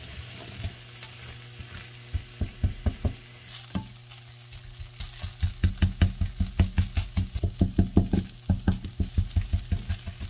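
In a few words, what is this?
stir-frying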